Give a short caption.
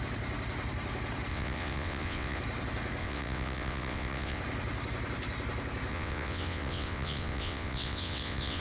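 A small engine running steadily with an even low throb.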